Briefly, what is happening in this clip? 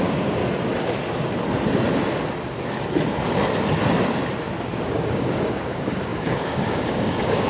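Small waves washing in and breaking at the shoreline.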